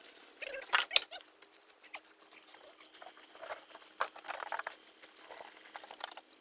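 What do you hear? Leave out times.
Hollow bamboo poles knocking and clattering against one another as they are carried and laid on a pile.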